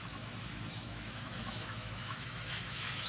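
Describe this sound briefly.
Short, high-pitched animal chirps.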